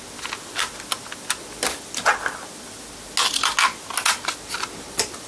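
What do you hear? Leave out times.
Scattered sharp plastic clicks and taps, some in quick clusters, from handling a toy drone's plastic remote control and fitting its battery cover into place.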